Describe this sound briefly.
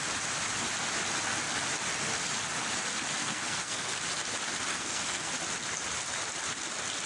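Heavy rain pouring onto floodwater and foliage, a steady hiss.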